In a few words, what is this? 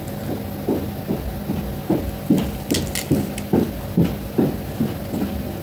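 nail glitter scooping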